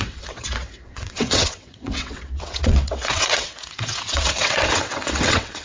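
Clear plastic inner sleeve of a vinyl LP crinkling and rustling in irregular bursts as the record is handled in and out of it, with one sharp tap about three seconds in.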